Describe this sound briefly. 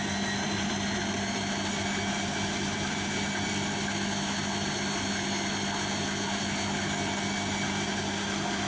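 Beko WTB741R2A washing machine's drum spinning at about 400 rpm, with a steady motor hum.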